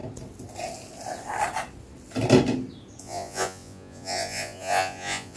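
A metal spoon scraping cooked upma out of a frying pan into a steel pot: soft, irregular scrapes, with a sharper metal knock near the end.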